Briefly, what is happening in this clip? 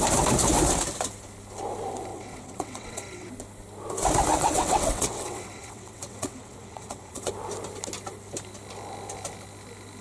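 Pigeons cooing over and over, the low monotonous coo of a male courting a female.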